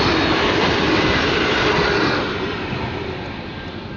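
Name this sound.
train horn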